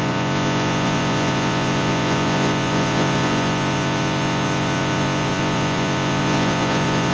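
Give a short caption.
Loud, steady electrical mains hum: a buzz with many evenly spaced overtones over a hiss of static, unchanging throughout.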